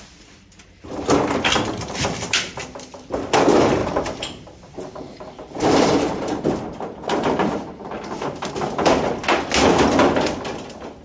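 Footsteps, scrapes and clatters of loose corrugated metal sheeting and debris, made as someone clambers through a derelict railway car whose roof has collapsed. They come in five or so noisy bursts with sharp knocks in them.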